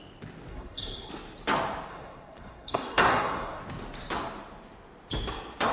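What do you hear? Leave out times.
A squash ball being struck back and forth.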